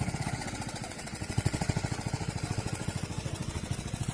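Small engine running steadily with a fast, even beat.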